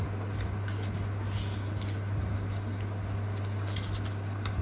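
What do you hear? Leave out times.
Stiff chart-paper pages of a handmade project file being handled, turned and unfolded: scattered soft rustles and taps over a steady low hum.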